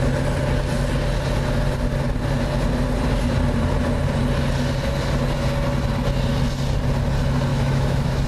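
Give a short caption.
Claas Jaguar 960 forage harvester chopping maize, its engine running steadily under load with a low drone, mixed with the engine of the tractor pulling the forage wagon alongside.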